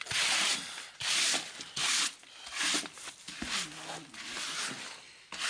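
Hand brush sweeping dust and grit across a hard floor at the foot of a brick wall, in a series of short brushing strokes roughly one a second.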